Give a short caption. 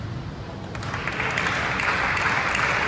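Table tennis rally: the ball clicks off bats and table in a quick irregular run of knocks.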